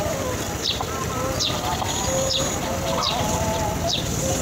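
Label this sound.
nestling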